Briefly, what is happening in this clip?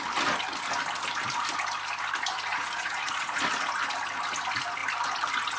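Water from an aquarium filter outlet pouring steadily onto the tank's surface: a constant splashing trickle.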